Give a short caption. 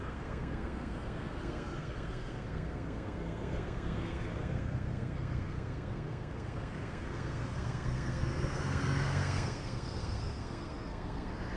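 City road traffic: a steady wash of vehicles passing on the road alongside.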